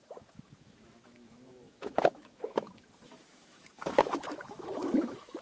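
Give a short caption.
Waves slapping and sloshing against a small fishing boat's hull, with several irregular knocks and splashes.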